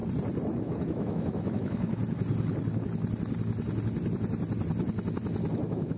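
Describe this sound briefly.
Bell 212 helicopter on the ground after landing, its twin turboshaft engines running with a steady high whine and its two-bladed main rotor turning with a rapid beat.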